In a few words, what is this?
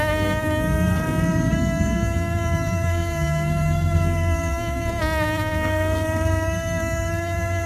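bumblebee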